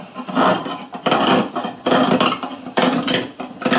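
Hand-cranked can opener cutting around the lid of a can of chicken broth: a short metallic crunch with each turn of the crank, repeating roughly twice a second.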